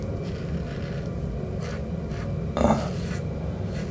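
Double-edge safety razor scraping through lathered stubble on the cheek and jaw in a run of short strokes, about two a second, with one louder stroke about three seconds in.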